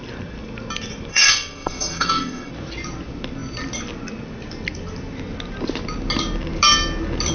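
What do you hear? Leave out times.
Cutlery and dishes clinking at a meal table: scattered small taps.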